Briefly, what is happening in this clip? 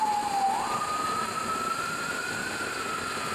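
A faint siren wailing.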